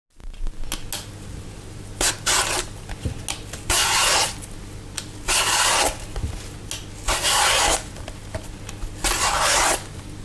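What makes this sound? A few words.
vegetable peeler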